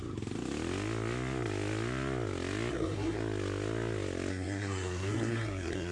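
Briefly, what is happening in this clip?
Dirt bike engine revving hard under load on a steep, muddy trail climb.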